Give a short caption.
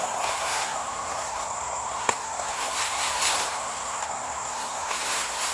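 Crickets chirping in a steady, high-pitched drone, with a few faint clicks scattered through.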